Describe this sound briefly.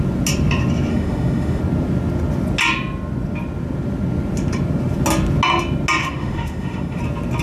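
Sharp metallic clinks and taps of a screwdriver and set screws against the antenna's feed and mounting bracket, irregular and spread out.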